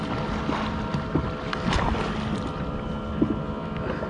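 Water sloshing against a plastic sit-on-top kayak's hull, with wind on the microphone and a few scattered light clicks and knocks.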